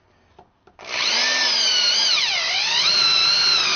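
Corded electric drill starting up about a second in and drilling a hole through sheet aluminium. Its motor whine dips in pitch as the bit bites, then rises again.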